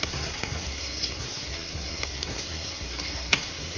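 Shredded dried squid deep-frying in hot oil: a steady sizzle with scattered sharp crackles and pops, the loudest about three and a half seconds in, over a low steady hum.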